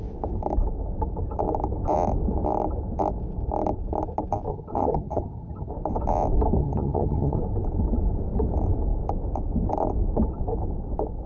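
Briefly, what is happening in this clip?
A wind-blown tree heard through a contact microphone strapped to a branch. A steady low rumble of the wood flexing in the wind.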